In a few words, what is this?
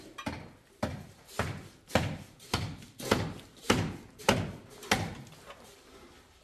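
hammer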